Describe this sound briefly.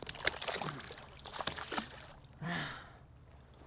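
A low steady hum.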